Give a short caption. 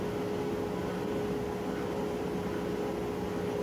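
Router in a router table running steadily at speed with its dust extraction, not yet cutting wood: a constant machine hum with one strong held tone.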